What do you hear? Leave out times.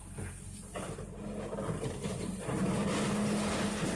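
Link-Belt excavator tearing apart a wooden house: wood crunching and splintering with sharp cracks and knocks, over the steady hum of the excavator's diesel engine and the rushing hiss of a hose spraying water on the debris.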